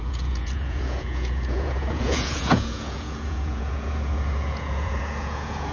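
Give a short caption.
A vehicle engine running with a steady low rumble that slowly swells and fades, its pitch drifting.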